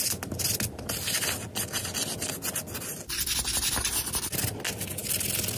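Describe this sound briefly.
A small toy car wheel wet-sanded by hand with a folded sheet of wet-and-dry sandpaper: quiet, irregular scratchy rubbing strokes.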